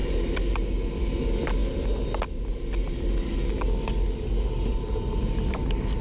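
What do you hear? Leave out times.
Helicopter engine and main rotor running on the ground before lift-off, heard from inside the passenger cabin.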